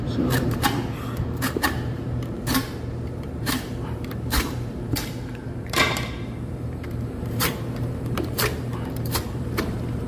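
Wooden door shims being cut off with a utility knife: a series of sharp, irregularly spaced clicks and cracks, roughly one every half second to second.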